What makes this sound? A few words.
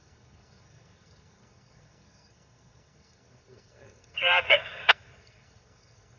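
radio scanner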